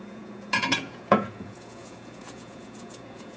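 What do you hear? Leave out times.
Kitchen sounds.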